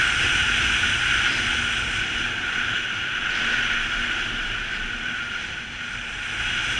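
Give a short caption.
Snowboard sliding and carving down groomed snow, with wind rushing over the action camera's microphone.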